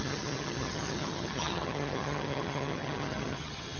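GROB machine tool roughing a billet engine block: heavy coolant spray and the milling cutter make a steady hiss with faint steady tones running through it. There is a brief high-pitched burst about one and a half seconds in, and the noise drops a little quieter near the end.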